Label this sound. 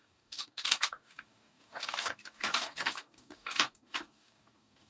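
scissors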